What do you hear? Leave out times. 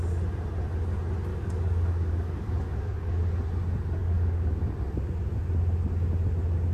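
A boat's engine running with a steady low drone, rising and dipping slightly in level.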